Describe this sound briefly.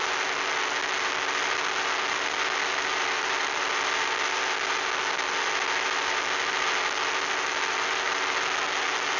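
RC plane's motor and propeller drone steadily under a hiss of wind rush, as picked up by the onboard FPV camera and sent over the analog video link. The sound holds at one even level with a few constant tones and does not change.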